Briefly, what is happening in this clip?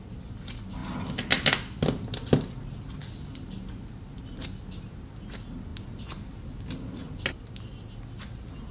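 Clear slime squeezed and folded by hand, giving scattered small sticky clicks and pops.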